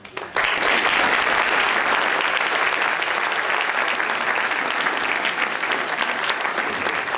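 Audience applauding: many hands clapping, starting suddenly about half a second in and holding steady.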